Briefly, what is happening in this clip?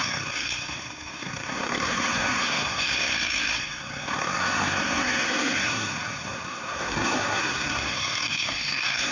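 450cc four-stroke motocross bike engine revving up and down again and again under hard riding, with a few short drops where the throttle is shut off.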